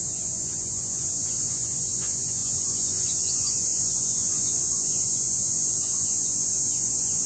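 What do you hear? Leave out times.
Steady, high-pitched chorus of insects.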